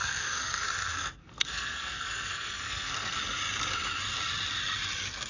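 Electric motor and gearbox of a remote-control Swaraj 855 FE model tractor running with a steady mechanical whir, cutting out briefly about a second in and again near the end. The tractor is struggling to climb out of a dirt hollow, too light to get grip.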